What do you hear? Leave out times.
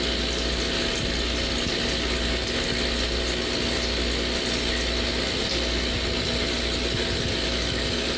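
Aquarium aeration running: a steady fizz of fine bubbles rising through the water over a low, even hum.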